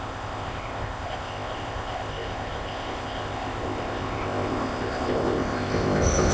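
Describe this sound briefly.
Pesa Gama diesel locomotive of PKP Intercity (class 111Db) approaching and drawing alongside, its diesel engine running and growing steadily louder.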